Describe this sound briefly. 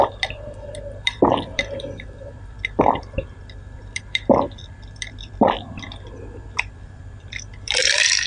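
Close-miked mouth sounds of a person chewing steamed shellfish: wet clicks and smacks.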